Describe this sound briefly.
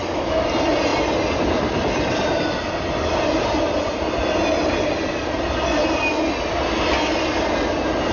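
Autorack freight cars of a long train rolling steadily past, with continuous wheel-on-rail noise and faint high squealing tones that drift in pitch.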